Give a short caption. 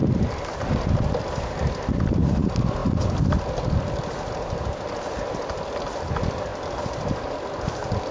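Wind buffeting the microphone of a moving bicycle's handlebar camera in uneven low gusts, over the rumble of the ride.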